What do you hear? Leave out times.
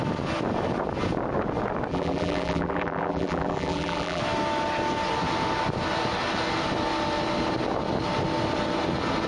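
Machinery running steadily with a constant whine over a low rumble.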